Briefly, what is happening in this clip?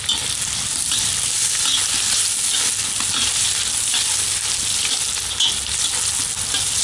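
Onions, carrots and peppers sizzling as they are stir-fried in a hot wok, a metal skimmer ladle scraping and clicking against the pan as it turns them.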